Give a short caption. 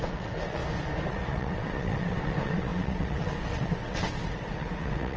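KRL commuter electric train running at speed, heard from the front cab: a steady low rumble with occasional sharp clicks as the wheels cross rail joints.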